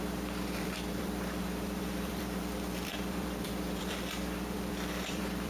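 A whittling knife taking short slicing cuts in a wooden bird carving: five or six crisp cutting strokes spaced unevenly, over a faint steady hum.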